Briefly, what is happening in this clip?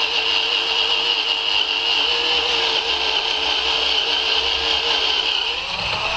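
Cordless drill running as it drills into the BMW M30B30's intake manifold runner, a steady motor whine whose pitch sags a little under load.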